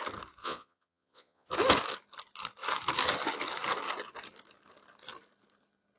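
Crinkling and rustling of fresh spinach being handled: a short burst about one and a half seconds in, then a longer stretch of crackly rustling, with a last short burst near the end.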